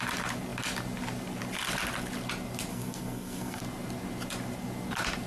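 A few scattered light clicks and taps of highlighter pens being taken out and handled, over a steady low hum.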